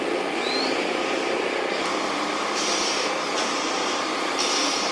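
Dense, steady chorus of cicadas buzzing, with a higher buzzing layer that switches on and off several times from about three seconds in. A short rising chirp near the start.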